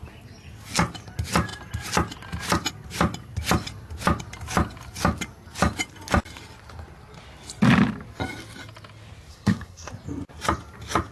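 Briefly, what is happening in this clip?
Cleaver chopping vegetables, carrots among them, on a wooden chopping block.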